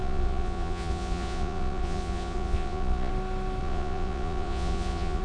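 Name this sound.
electrical hum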